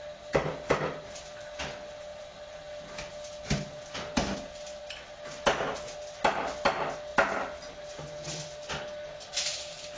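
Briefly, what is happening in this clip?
Irregular knocks and chops of a knife and hands on a wooden cutting board as a whole roasted lamb is carved and pulled apart. A steady faint hum runs underneath.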